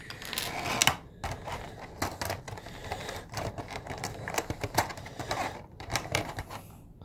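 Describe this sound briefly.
Small plastic parts of an S.H.Figuarts action figure being handled and pulled off by hand.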